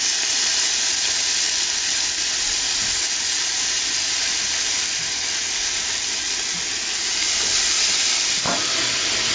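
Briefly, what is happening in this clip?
Bacon strips sizzling in a hot cast-iron Dutch oven lid as more strips are laid in: a loud, steady, high hiss of frying fat.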